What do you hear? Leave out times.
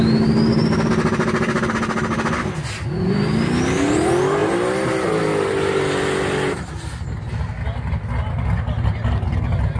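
Drag race car engine at full throttle pulling away.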